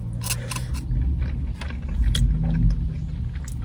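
Close-up chewing of a mouthful of food, with small wet clicks and smacks of the mouth scattered throughout, over a low steady hum.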